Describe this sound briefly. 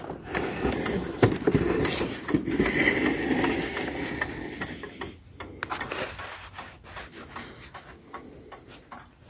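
Mechanical clocks ticking, with scattered knocks and soft rubbing as the heavy carved wooden cuckoo clock case is handled and turned.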